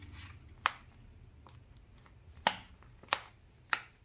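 A homemade pop-it of heat-formed plastic placemat clicking four times, irregularly spaced, as its moulded dome is pressed and pops through.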